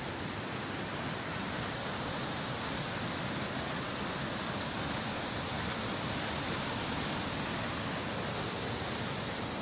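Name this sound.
river rapids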